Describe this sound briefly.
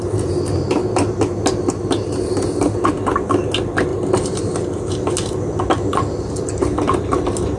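Small spoon stirring pH calibration buffer solution in a thin plastic cup to dissolve the powder: light, irregular clicks and taps of the spoon against the cup, over a faint steady hum.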